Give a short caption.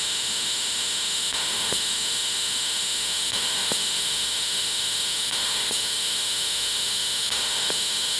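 TIG welding arc on thin stainless steel with the machine set to a very slow pulse.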